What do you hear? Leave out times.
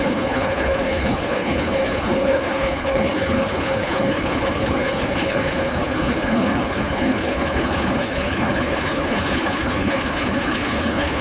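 Vintage Moscow metro car running at speed through a tunnel, heard from inside the car: a steady rumble of wheels on rails with a whine that slowly falls in pitch.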